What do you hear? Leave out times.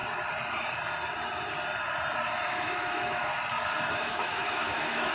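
Electric fan-blower nozzle of a backpack mist sprayer running steadily, blowing pesticide mist: a whirring hiss over a steady hum. It grows slowly louder as the sprayer comes closer.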